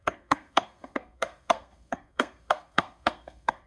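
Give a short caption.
Claw hammer tapping a chisel against a wooden door jamb, cutting a recess for a door hinge.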